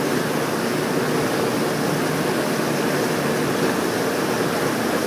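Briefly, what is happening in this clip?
Steady rushing background noise, even throughout, with no distinct clicks or knocks.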